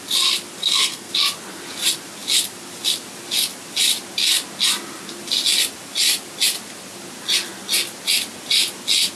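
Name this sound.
safety razor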